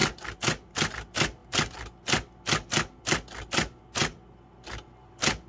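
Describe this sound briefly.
Brother Correct-O-Ball XL-I electric ball typewriter being typed on: the single typeball element strikes the platen in quick irregular runs of keystrokes with short pauses between them.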